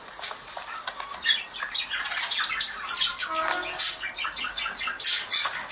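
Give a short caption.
Young budgerigar chicks giving rapid, repeated raspy begging calls and squawks while being hand-fed.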